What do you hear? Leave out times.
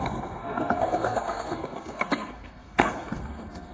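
Skateboard wheels rolling over paving, with sharp clacks of the board.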